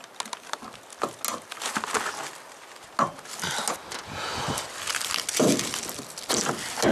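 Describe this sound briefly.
Windshield wiper blades being swapped by hand on a truck's wiper arms: irregular sharp clicks, rattles and short scrapes of the metal blade frames and arm clips, with some crinkling.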